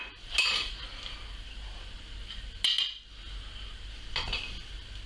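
A metal spoon clinking against a glass dish and a plate as roasted butternut squash is spooned out: one sharp clink about half a second in, a quick double clink about three seconds in, and a softer knock later, over a faint steady hiss.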